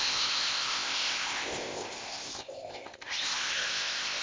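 Electric angle grinder running steadily with a high whine and hiss, its pad working the edge of a granite strip. The sound drops away briefly a little past the middle, then resumes.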